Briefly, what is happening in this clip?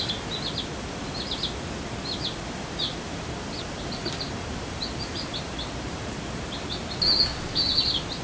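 Baby chicks peeping faintly.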